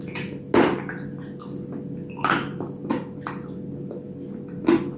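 Close-miked mouth sounds of eating soft cream cake: wet, squishy bites and lip smacks, with three sharper smacks about a second in, halfway through and near the end.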